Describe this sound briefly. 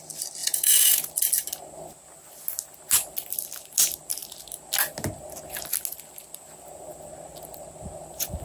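Glossy slime being squeezed, stretched and folded by hand, giving a stream of irregular sticky crackles and pops as air pockets in the slime burst.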